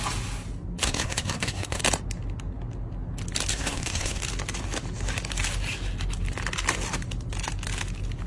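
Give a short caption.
Hands rustling and pressing crinkle-cut paper shred filler inside a cardboard mailer box, with plastic packaging crinkling as items are set in; the rustling comes in bursts with short pauses between.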